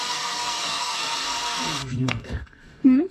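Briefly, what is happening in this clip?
Hand-held drill running steadily, drilling into a stubborn bolt in a Perkins 4.236 engine block.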